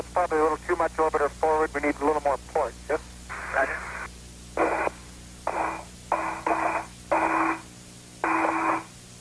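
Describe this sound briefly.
Voices over a narrow-band space-to-ground radio loop, in short clipped bursts with pauses, over a constant hiss and a steady low hum.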